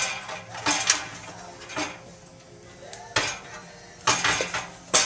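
Sheet-metal clanks and scrapes from a steel car radiator support being worked at with a hand tool, in about six short, sharp bursts.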